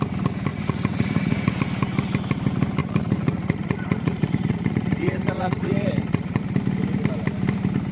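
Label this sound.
motorcycle engine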